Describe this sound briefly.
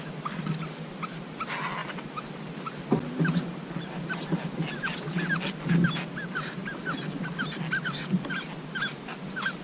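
Eurasian hoopoe nestlings begging from inside the nest cavity.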